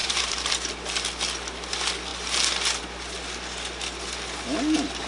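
Crumpled packing paper crinkling and rustling in several short bursts as it is pulled out of a box, over a steady low hum. A brief pitched sound stands out about five seconds in.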